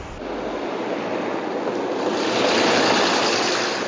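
A vehicle passing on a road: a rushing swell of tyre and engine noise that builds to a peak about three seconds in, then fades.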